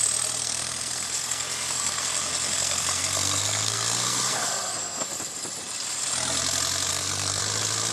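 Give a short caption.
Turbocharged diesel engine of a Belarus MTZ-82.1 tractor heard from inside the cab while driving.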